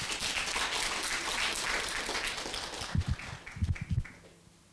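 Audience applauding with a dense patter of claps that cuts off abruptly about four seconds in, with a few dull thumps just before it stops.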